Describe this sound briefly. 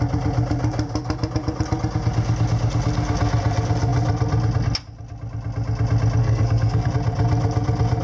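Lanz D4090 tractor engine running under way, with a steady rapid pulsing beat.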